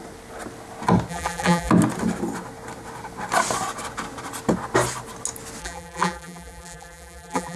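Sharp clicks and taps, several spaced over a few seconds, as brass grommets are pushed through tape wire into a foam-core wall with a small hand tool. Scratchy rubbing comes between the clicks.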